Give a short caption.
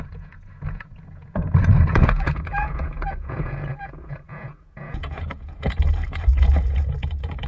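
Footsteps crunching on gravel with the rattling and knocking of a hang glider's aluminium frame as it is carried by hand.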